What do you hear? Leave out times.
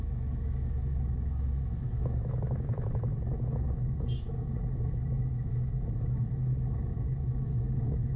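A car driving through city traffic.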